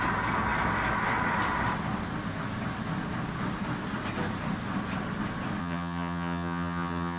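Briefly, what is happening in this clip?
Ruffinatti IM30 machine running: a steady mechanical hum.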